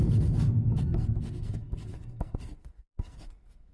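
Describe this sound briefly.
Marker pen writing in quick, irregular strokes.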